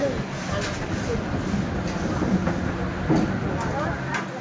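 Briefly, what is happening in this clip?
Busy hawker food court ambience: a steady hubbub of people talking, with scattered voices and a few sharp clinks and clatters.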